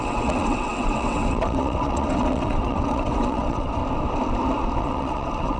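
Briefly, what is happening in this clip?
Steady rush of wind on the microphone of a camera mounted on a road bike riding at about 40 km/h, mixed with tyre noise on asphalt.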